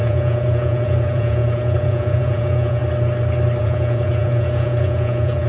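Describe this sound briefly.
GE Imagination 10 kg top-loading washing machine (LVGE1020) in its final spin at 670 RPM, the basket spinning at a constant speed. The motor and drum give a steady low hum with a steady whine above it.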